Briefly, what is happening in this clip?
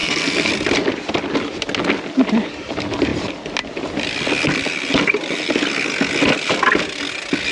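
Mountain bike ridden over rough slickrock: tyres rolling and the bike's chain and frame rattling, with many sharp knocks as it hits rock ledges.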